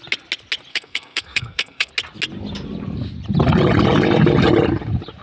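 Bull dromedary camel giving a loud gurgling roar, strongest from about three and a half to four and a half seconds in, with its pink palate sac (dulla) pushed out of its mouth: the threat display of a bull in rut. Before it comes a quick run of sharp clicks, about five a second, that stops a little before two and a half seconds in.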